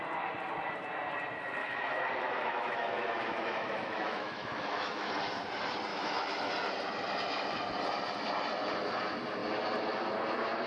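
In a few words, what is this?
aircraft engine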